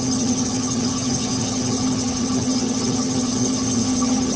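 Lathe-mill running steadily with a constant hum while its cutting tool shaves fine fluffy strands off a spinning ABS plastic pipe, with a hiss over the hum.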